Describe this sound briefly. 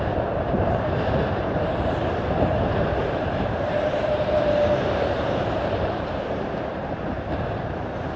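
Airbus A320 jet engines heard from a distance as the airliner flares, touches down and rolls out on the runway.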